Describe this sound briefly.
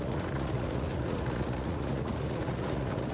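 Motorhome driving slowly over a cobbled road, heard from inside the cab: a steady low rumble of the engine and of tyres on the setts, with small clicks and rattles.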